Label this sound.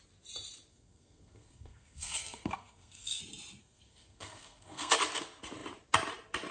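pouring glitter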